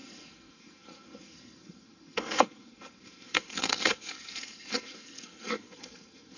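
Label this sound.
knife chopping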